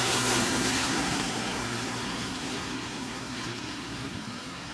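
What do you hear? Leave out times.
Steady running noise of a road vehicle, a low engine hum under a broad hiss.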